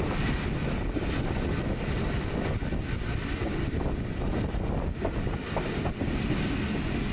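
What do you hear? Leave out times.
Pakistan Railways passenger train running along the line, heard from outside an open coach: a steady loud rumble of the wheels with clickety-clack over the rail joints.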